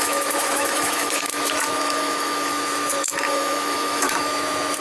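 Scattered light metal clicks and clinks of hand tools working on a golf cart's rear differential housing, over a steady hum.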